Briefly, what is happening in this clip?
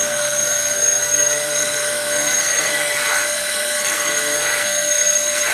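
Dyson DC07 upright vacuum cleaner's motor running at a steady high whine on a test run after reassembly.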